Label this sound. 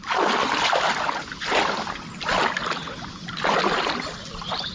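swimming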